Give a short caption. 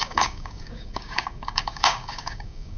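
Plastic case, switches and covers of an AIWA RS-44 pocket radio being handled: about ten sharp clicks and taps at irregular intervals over a faint low hum.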